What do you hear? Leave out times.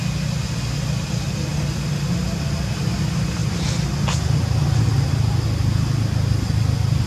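Outdoor ambience.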